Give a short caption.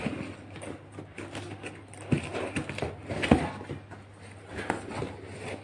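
Cardboard parcel being torn open by hand: packing tape ripping and the box flaps rustling and scraping, with irregular knocks as it is handled.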